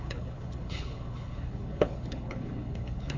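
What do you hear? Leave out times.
Thin metal chopsticks clicking against a bowl while picking at and stirring food.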